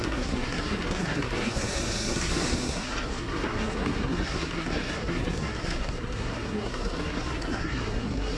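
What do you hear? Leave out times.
Wind buffeting the microphone over the rumble of a mountain bike's knobby tyres rolling down a dirt singletrack, with a few short stretches of added high hiss.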